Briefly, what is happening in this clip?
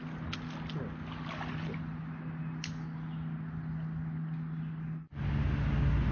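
Small water sounds at a muddy lake edge, squishing and trickling, with a few sharp ticks, over a steady low hum.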